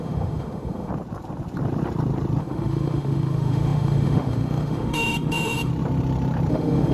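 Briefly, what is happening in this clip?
Heavy motorbike's engine running under load on a climb, its pitch rising and falling as the rider opens and eases the throttle and changes gear.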